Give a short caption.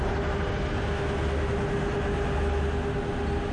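Glass-bottom tour boat's engine running steadily under way, a constant low rumble with a steady hum, over the rush of water from the wake.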